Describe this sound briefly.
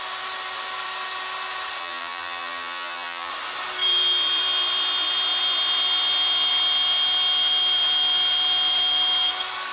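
Router on a CNC ornamental mill, fitted with a two-flute straight cutter, running steadily and milling a groove in a wooden leg blank.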